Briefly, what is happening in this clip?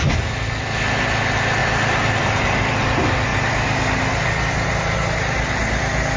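Propane-fuelled Heli 5000 lb forklift engine idling steadily as the truck creeps along.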